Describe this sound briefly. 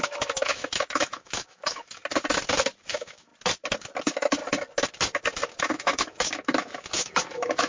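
Old wooden window frame and trim being pried off the wall with a pry bar: a dense, unbroken run of sharp cracks, creaks and squeaks of wood and nails.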